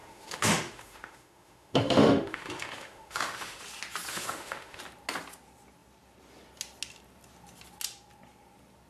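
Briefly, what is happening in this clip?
Plastic packaging crinkling and rustling in irregular bursts as a sectioned whip antenna is taken from its bag and handled, with a few sharp clicks among the rustling.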